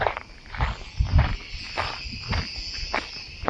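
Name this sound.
footsteps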